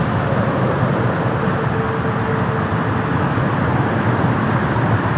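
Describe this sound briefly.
Jet airliner passing close by.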